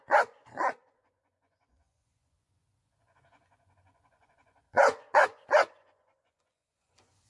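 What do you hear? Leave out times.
A long-coated German Shepherd, about a year old, barking: sharp single barks in quick groups of two to four, with pauses between the groups.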